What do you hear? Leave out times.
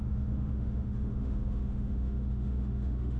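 Bellanca Turbo Viking's piston engine and propeller running at low power during the landing rollout, heard from inside the cabin as a steady low drone.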